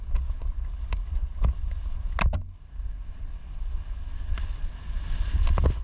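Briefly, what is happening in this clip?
Mountain e-bike ridden fast over a rough dirt trail: wind rumbling on the camera microphone, with frequent sharp knocks and rattles as the bike hits bumps.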